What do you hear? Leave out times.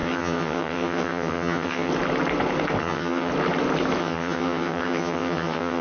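Bulalo broth with cabbage boiling in a clay pot: a steady bubbling full of small pops over a low hum.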